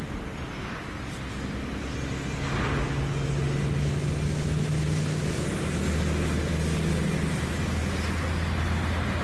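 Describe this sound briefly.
Low, steady engine hum with a few held low tones.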